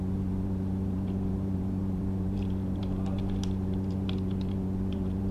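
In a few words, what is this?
keyboard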